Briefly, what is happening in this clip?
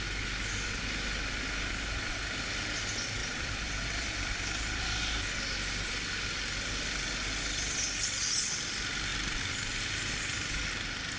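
Racing kart heard from onboard, its motor running steadily at speed while the tyres squeal on the polished indoor floor in short high-pitched glides, several times through the corners.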